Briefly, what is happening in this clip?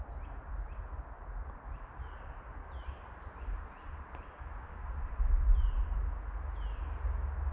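Small birds calling in the forest, a scatter of short falling chirps, over a steady hiss.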